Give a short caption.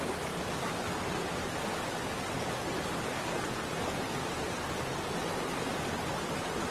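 A steady, even rushing noise, like pink noise, with no tune, beat or change in level. It is the audio bed of a subliminal track.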